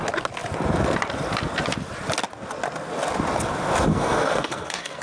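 Skateboard wheels rolling on concrete, broken by a series of sharp clacks from the board, with a brief lull about halfway through.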